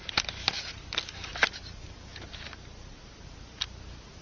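Handling noise from a camera being moved and set in place over a bow: a quick run of sharp clicks and knocks in the first two seconds and one more near the end, over a low rumble.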